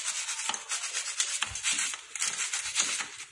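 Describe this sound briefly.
Scrubbing on a mountain bike's grimy rear sprocket cluster during cleaning with dish soap: a hissing rasp in quick, irregular strokes.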